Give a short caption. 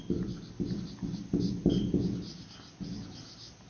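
Marker pen writing on a whiteboard: a faint run of short, irregular strokes with pauses between them.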